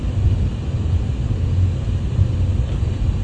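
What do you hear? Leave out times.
Steady low rumble of a moving vehicle's engine and road noise, heard from on board while riding along a street.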